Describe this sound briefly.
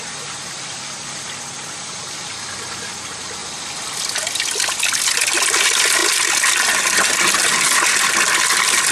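Water gushing steadily through an aquaponics bell siphon as it drains the grow bed.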